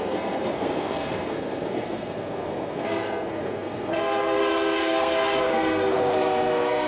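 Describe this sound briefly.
Diesel freight locomotive horn sounding several blasts in a long, long, short, long pattern, the grade-crossing signal.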